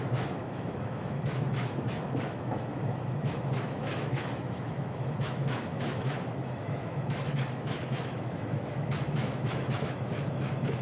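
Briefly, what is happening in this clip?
A freight train of oil tank wagons rolling past, its wheels clicking over rail joints over a steady rumble.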